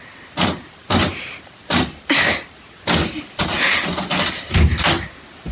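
Hands pawing at a closed interior door: a run of sharp knocks with scratching between them, and the metal doorknob rattling as it is worked.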